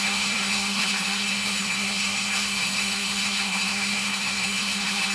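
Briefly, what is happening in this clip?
Metal lathe running, turning a large metal flange.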